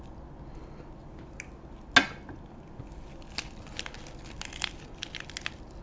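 Crisp curly lettuce leaf crinkling and crackling as it is folded by hand into a wrap, a flurry of small crackles in the second half. About two seconds in, one sharp clack of the metal tongs being set down.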